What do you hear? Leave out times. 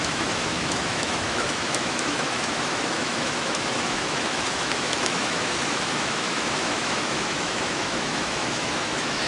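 Steady heavy rain from a thunderstorm, an even hiss.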